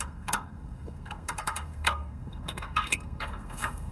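A hand socket ratchet clicking in short, irregular runs, with a few metallic ticks. It is working a stubborn, part-stripped exhaust flange nut that has just broken loose.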